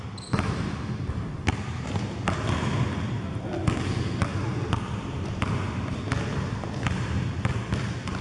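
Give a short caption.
A basketball bouncing and being dribbled on an indoor gym floor, in repeated sharp knocks, under indistinct shouting and chatter from the players.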